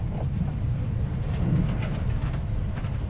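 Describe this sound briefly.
Train running along the track, heard from inside the passenger car: a steady low rumble from the wheels and rails, with scattered light clicks and rattles.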